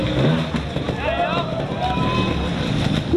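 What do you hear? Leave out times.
Trials motorcycle engine running, with a voice talking loudly over it.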